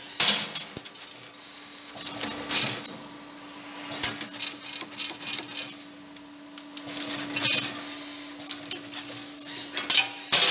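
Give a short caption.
WAFIOS BM6 CNC wire bending machine running automatic bending cycles.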